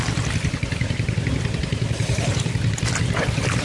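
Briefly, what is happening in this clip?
A small engine running steadily with a fast, even pulse.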